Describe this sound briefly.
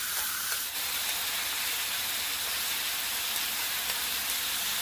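Chicken pieces searing in a hot oiled pan with minced garlic.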